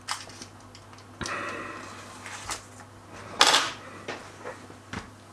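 Hands working puff pastry on parchment paper, with soft rustling and a few light clicks. About three and a half seconds in, a metal kitchen knife is set down on the glass hob with one sharp clack.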